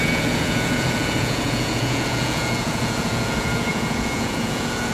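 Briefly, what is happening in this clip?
Fire engine running steadily to power its water pump, feeding the hoses at a fire: a loud, even engine drone with several steady whining tones over it, easing slightly later on.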